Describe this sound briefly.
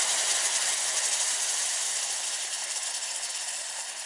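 Sugar syrup in a stainless steel saucepan boiling and sizzling as it turns to caramel.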